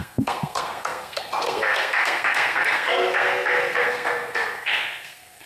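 A small group applauding: a few separate claps at first, then steadier clapping with voices calling out over it, fading away near the end.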